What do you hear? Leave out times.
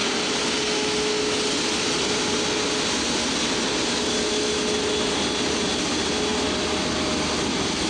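Airbus A350-900's Rolls-Royce Trent XWB turbofan engines running at taxi power as the airliner taxis past: a steady jet rush with faint steady tones in it.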